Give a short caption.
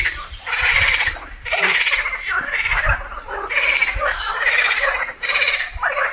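A chorus of frogs croaking, many fast-pulsed calls overlapping in a continuous run with only brief lulls.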